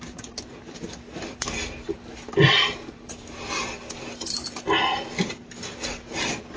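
Pipe cutter being turned by hand around a copper water pipe: faint, irregular scraping and clicking strokes about once a second as the cutter wheel scores the pipe.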